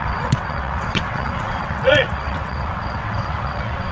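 Two sharp smacks of a football being struck, about half a second apart: a shot being kicked and the goalkeeper's save. About a second later comes a brief shout.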